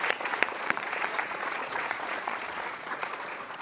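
Audience applauding in a large hall, a dense patter of many hands clapping that thins out toward the end.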